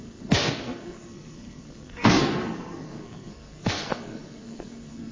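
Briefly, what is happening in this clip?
Whip lashes striking a bound man during a flogging.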